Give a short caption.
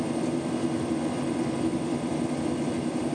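Steady cabin noise of a jet airliner in its climb after takeoff, heard inside the cabin: the even drone of the underwing jet engines mixed with the rush of air, with a strong low hum that does not change.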